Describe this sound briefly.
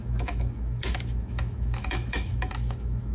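Small clicks and taps of a screwdriver working screws and gloved hands handling the Mac Pro's metal frame and logic board.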